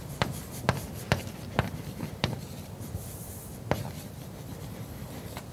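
Chalk writing on a blackboard: irregular sharp taps, about seven, as the chalk strikes the board, with soft scraping between them.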